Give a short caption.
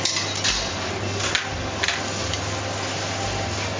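Steak sizzling on a charcoal grill's wire grate.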